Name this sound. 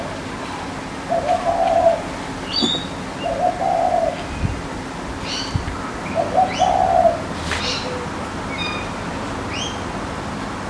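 birds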